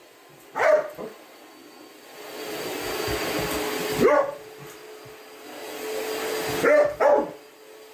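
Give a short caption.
A small dog barking at a running stick vacuum cleaner.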